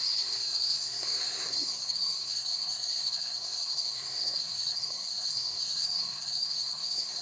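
Steady chorus of chirping insects: a fast, even, high-pitched pulse that keeps on without a break.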